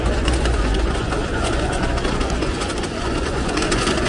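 Busy pedestrian plaza ambience: a steady low rumble with crowd chatter and footsteps, with faint light clicks running through it.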